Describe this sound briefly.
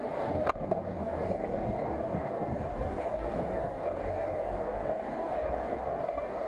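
Off-road 4x4 engines running hard through deep mud, in short clips cut together.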